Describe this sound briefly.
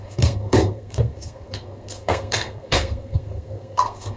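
Clear plastic deli tubs and their lids being stacked, set down in a bathtub and snapped shut.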